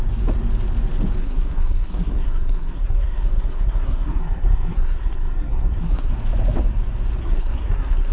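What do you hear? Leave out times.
Car driving at speed on a wet road, heard from inside the cabin: a steady low rumble of tyres and engine with a fainter hiss above it.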